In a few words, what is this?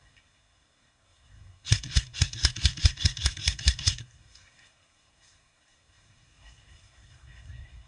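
airsoft gun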